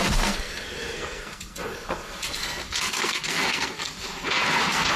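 Sheets of thin white packing paper being crumpled and stuffed into a cardboard shipping box: crinkling and rustling in short bursts, denser near the end.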